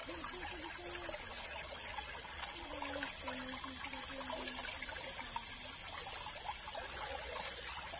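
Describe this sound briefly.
Shallow creek water trickling steadily, with a constant high-pitched drone of insects over it.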